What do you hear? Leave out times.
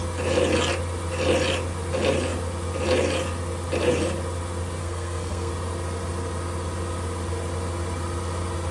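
Hand file stroked against a tungsten button spinning in a metal lathe.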